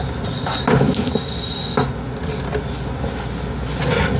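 A few sharp knocks and clatters as a wooden tray holding two ceramic noodle bowls is set down on a desk, the loudest about a second in and another about two seconds in.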